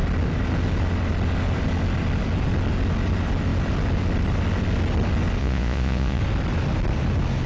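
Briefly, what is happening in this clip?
Motorcycle engine running steadily at cruising speed on the open road, with strong wind rushing over the rider's microphone.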